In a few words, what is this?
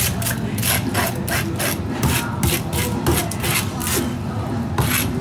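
fish scaler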